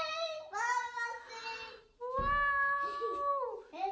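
A young child singing in a high voice, three long drawn-out phrases, the last note held about a second and a half before sliding down.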